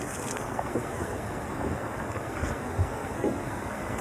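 Steady rush of wind and lake water around an open wooden boat, with water dripping from a landing net lifted from the lake and a few light knocks as the net comes into the boat, the clearest about three seconds in.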